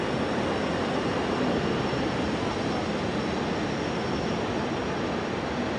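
Boeing 777-300ER's twin GE90-115B turbofans at taxi power: a steady rushing jet noise with a faint high whine over it.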